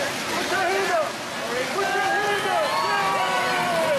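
Riders on a swinging gondola thrill ride screaming together, many overlapping rising and falling yells, over the steady splash of water fountains.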